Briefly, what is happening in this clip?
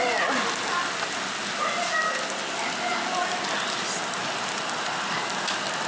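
Corn kernels frying in butter in a skillet, sizzling steadily.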